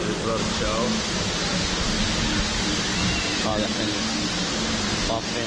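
Artificial waterfall splashing into a pool close by: a steady rush of water.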